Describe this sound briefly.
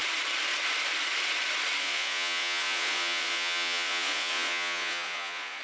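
Electric food processor running steadily, its blade chopping carrot chunks into fine pieces.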